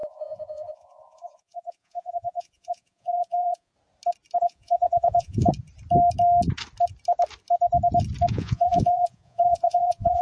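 Morse code (CW) tones at a steady pitch, keyed in dots and dashes, from a Xiegu G90 HF transceiver during an amateur radio CW contact. The signal fades and comes back, with low rumbles under the later part and a loud burst of hiss near the end.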